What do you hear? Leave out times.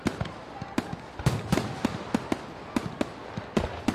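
Fireworks display.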